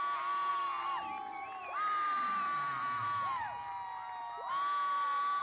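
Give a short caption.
Fight crowd cheering, with loud drawn-out high-pitched screams close by.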